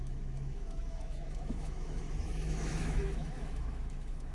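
Car engine idling with a steady low rumble inside the cabin, with a swell of passing noise around three seconds in.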